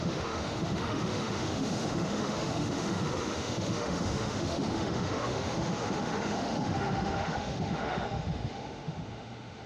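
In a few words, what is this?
train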